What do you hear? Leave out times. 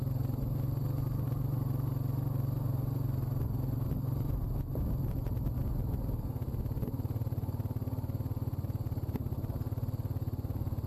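Honda quad's single-cylinder four-stroke engine running steadily close up while riding over rough ground.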